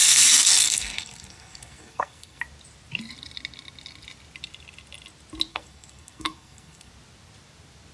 Sound effects > Objects / House appliances
Sink Faucet Water Run 1
Bathroom sink faucet turned on and off, with water draining
drain, faucet, sink, water